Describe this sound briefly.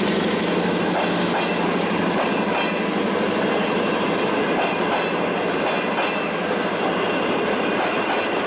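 Passenger coaches of a long-distance train rolling past close by, wheels clacking over the rail joints with a steady rumble.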